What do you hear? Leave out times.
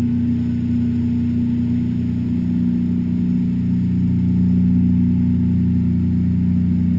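Jet boat's Yamaha engine running steadily at cruising speed, an even, unchanging drone.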